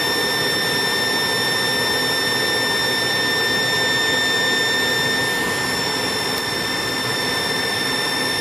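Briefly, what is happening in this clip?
Steady rushing air with a fixed high-pitched whine from the cooling of a 2 kW BLF189XRB FM broadcast amplifier running at full output.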